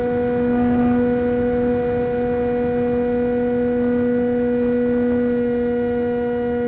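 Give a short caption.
Electric motor and propeller of a 1400 mm Skysurfer RC plane in flight, picked up by the onboard Caddx Air unit: a steady humming tone with overtones.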